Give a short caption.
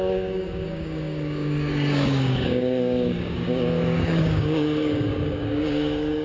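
Honda CB1000R's inline-four motorcycle engine accelerating hard. Its pitch climbs in each gear and drops at each of several upshifts.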